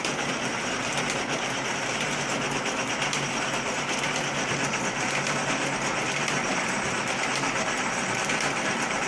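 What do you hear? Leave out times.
Printing and book-binding machines running.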